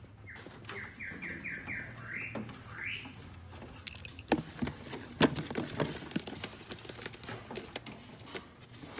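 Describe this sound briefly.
A small songbird gives a quick run of about six rising chirps.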